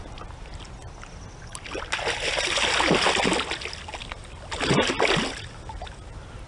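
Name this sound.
water splash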